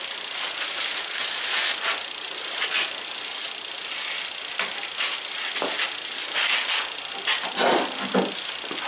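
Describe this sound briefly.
Workshop handling noises.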